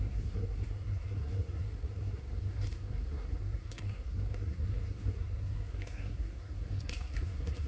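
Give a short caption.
Close-up chewing and biting of crisp fried pastry snacks (samosa and kachori), with a few sharp crunches scattered through, over a steady low hum.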